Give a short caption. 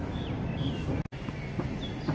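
Birds chirping again and again over the outdoor ambience.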